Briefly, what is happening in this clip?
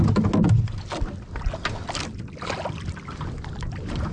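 Water splashing and slapping against the hull and outrigger of a small outrigger boat on choppy sea.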